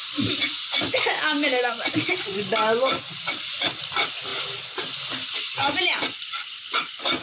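Steel spoon stirring and scraping through a tomato masala frying in oil in a pan, with repeated short scrapes over a steady sizzle.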